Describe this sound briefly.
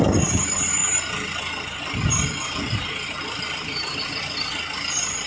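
Aimix 4.0 m³ self-loading concrete mixer truck working.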